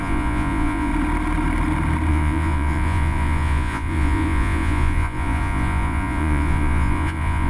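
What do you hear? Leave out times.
Cruiser motorcycle's engine running at road speed, heard from on board the bike.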